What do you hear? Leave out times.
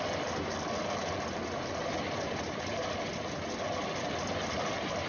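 Supercharged engine of a custom 1951 Chevy pickup running loudly at idle.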